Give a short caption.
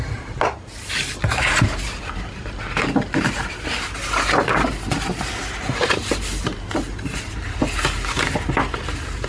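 Patterned paper being handled on a plastic scoring board: rustling and sliding of the sheet.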